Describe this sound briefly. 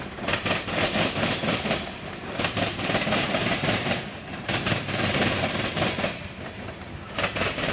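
CSX freight train's tank cars and covered hoppers rolling past close by, steel wheels clattering over the rail joints.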